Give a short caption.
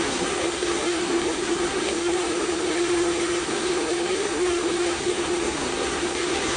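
1975 Hoover Celebrity II canister vacuum running steadily, its power nozzle pushed back and forth over carpet, with a constant motor whine over the suction noise.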